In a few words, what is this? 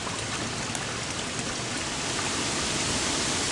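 koi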